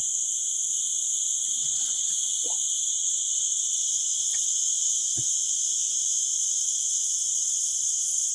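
Steady chorus of forest insects: a continuous high-pitched buzzing at several pitches at once. A faint brief click about five seconds in.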